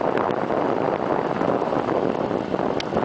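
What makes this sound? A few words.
wind noise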